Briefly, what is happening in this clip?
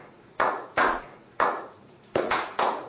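A slow clap by a small group of men.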